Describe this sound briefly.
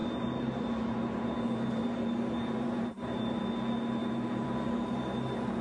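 Cable-car (gondola lift) station machinery running.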